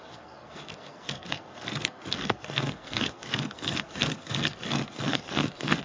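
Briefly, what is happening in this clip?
Bow drill working: the bow's cord turns a wooden spindle back and forth in the fireboard socket, giving a rhythmic scraping squeak with each push and pull of the bow.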